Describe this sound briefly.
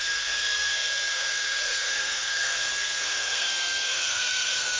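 Metal lathe turning a metal shaft: the spindle runs with a steady whine and cutting noise.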